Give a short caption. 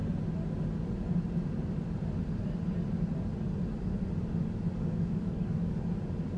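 Steady low hum of a tram standing still.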